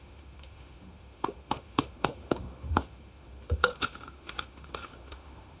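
A run of irregular light clicks and taps, about a dozen over a few seconds, with a couple of soft thumps: small objects being handled.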